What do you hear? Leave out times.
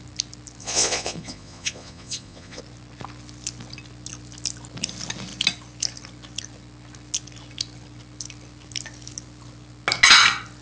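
Close-miked hand-eating: fingers mixing khichdi and dum aloo on a plate, with chewing and soft wet mouth sounds that make many small clicks. A few louder sharp sounds stand out.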